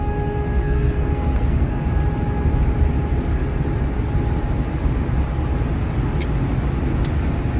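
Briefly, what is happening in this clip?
Steady low rumble of a double-decker coach bus's engine and tyres at highway speed, heard from inside the cabin.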